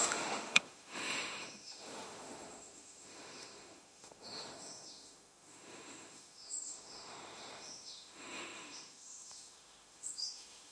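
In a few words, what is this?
footsteps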